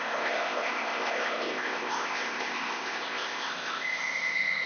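Audience applauding steadily in a large hall, welcoming a boxer; a thin steady high tone comes in about four seconds in.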